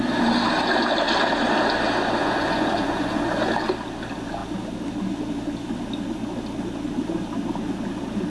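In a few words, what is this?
water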